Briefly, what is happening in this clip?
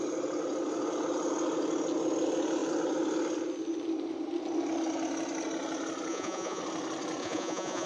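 Class 31 diesel engine sound from an ESU Hifi DCC sound decoder, played through the model locomotive's onboard speaker as it runs. It grows louder to a peak.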